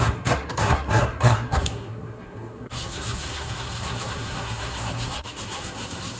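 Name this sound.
leatherworking tools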